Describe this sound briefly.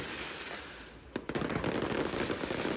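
Fireworks display going off: rapid, overlapping bangs and crackling from many aerial shells, coming in waves.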